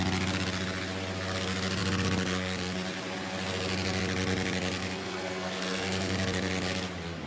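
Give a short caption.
Off-road motorcycle and quad bike engines revving and running through a string of short clips, the sound changing abruptly at each cut. In the last part a quad bike's engine runs steadily and loudly.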